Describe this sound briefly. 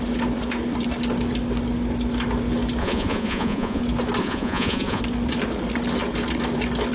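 A faint steady hum with scattered light clicks and ticks, from a sped-up stretch of kitchen sound.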